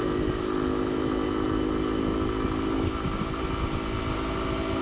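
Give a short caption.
Motorcycle engine running steadily while the bike cruises.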